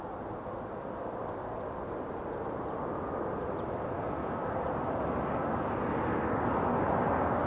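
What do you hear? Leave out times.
Boeing 757 freighter on final approach, its twin jet engines growing steadily louder as it closes in, with a steady whine over the engine noise.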